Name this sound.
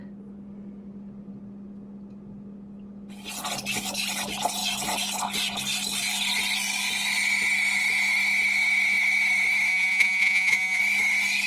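steam wand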